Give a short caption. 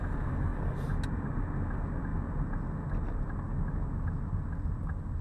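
Steady low rumble of a car driving, picked up inside the cabin by a dashcam.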